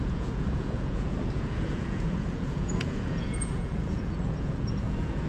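Outdoor city ambience: a steady low rumble of traffic noise, with one brief sharp tick about two and a half seconds in.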